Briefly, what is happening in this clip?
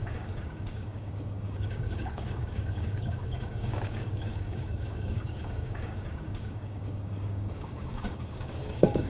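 Wire balloon whisk stirring milk and cream in a stainless steel saucepan, its wires ticking quickly against the pan, with a few louder clinks.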